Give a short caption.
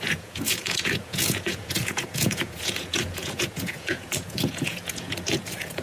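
Hands pressing and kneading slime, making a quick run of crackling clicks and pops. First comes purple slime mixed with foam beads, crunching under the hand.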